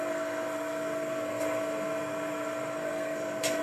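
A steady hum made of several even tones, with one sharp click near the end.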